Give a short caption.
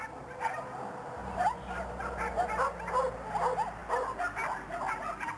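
Dog barking and yipping, short high barks in quick succession.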